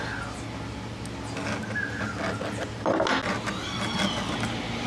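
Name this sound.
hand tools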